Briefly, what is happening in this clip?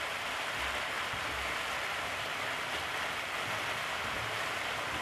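Marinated chicken pieces frying in a little hot oil in a large aluminium pot: a steady, loud sizzle, the chicken browning before it is stewed.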